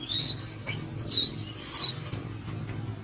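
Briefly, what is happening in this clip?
Baby long-tailed macaque screaming in distress, a series of high-pitched, wavering squeals in repeated short bursts, as an adult macaque grabs and attacks it.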